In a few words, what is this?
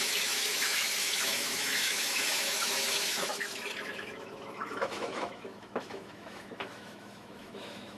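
faucet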